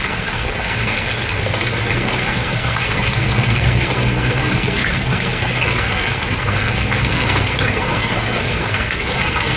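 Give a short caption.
Water pouring steadily over a small concrete spillway into a fish pond, an even splashing rush with a steady low hum underneath.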